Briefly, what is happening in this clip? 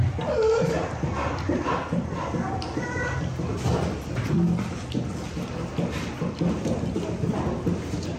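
A litter of 3.5-week-old puppies lapping and slurping thin, milky puppy mush from stainless steel saucer feeders: a busy run of small wet clicks.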